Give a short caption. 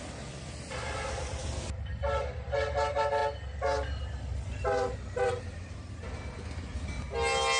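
Diesel freight locomotives sounding their air horns in a run of blasts, several short and a few held longer, over the steady low rumble of the passing locomotives and train.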